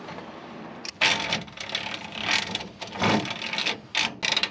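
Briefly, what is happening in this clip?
Ratchet wrench clicking in uneven strokes as the rear hub nut on a Sterling 10.25 axle is tightened to seat the wheel bearings.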